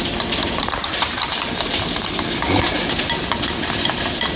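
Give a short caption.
Small wire whisk stirring honey mustard dressing in a glass bowl, clicking rapidly and irregularly against the glass.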